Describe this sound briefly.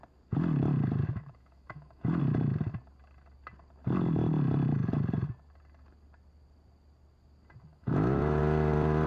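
Backpack brush cutter's small petrol engine being pull-started and failing to catch.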